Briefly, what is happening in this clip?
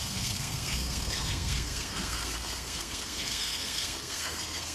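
Garden hose spray nozzle jetting water onto a motorcycle's engine and chrome: a steady hiss and spatter of spray.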